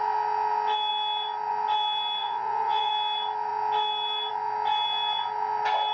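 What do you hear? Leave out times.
Diesel locomotive sounds from an O scale SD70's sound decoder, played through its small speaker.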